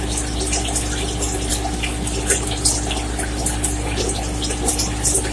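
Wet, close-up eating sounds of crawfish being peeled and chewed: scattered short clicks, smacks and squelches of shell and sauce, several a second.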